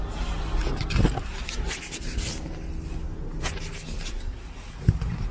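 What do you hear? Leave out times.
Handling noise around a parked car: rubbing, scraping and scattered clicks as the phone camera is picked up and carried.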